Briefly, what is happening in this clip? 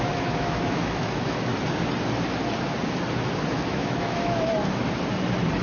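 Heavy rain pouring steadily, a dense even hiss of downpour.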